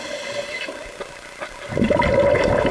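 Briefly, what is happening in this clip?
Muffled underwater pool sound picked up by a submerged camera.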